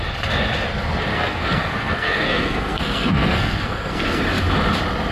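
Wind buffeting the microphone, with faint crinkling and clicks as a plastic kite and its tangled line are handled.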